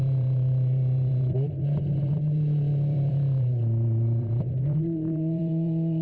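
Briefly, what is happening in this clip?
Car engine heard from inside the cabin while driving hard, its pitch climbing slowly as it pulls.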